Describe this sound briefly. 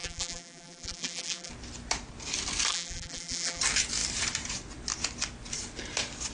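Scattered crinkling, scraping and small clicks of a mascara and its packaging being handled and opened.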